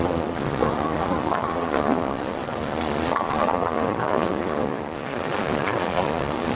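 Steady rumble of a busy bowling alley: balls rolling down the wooden lanes and pinsetter machinery running, with a few sharp knocks of balls or pins.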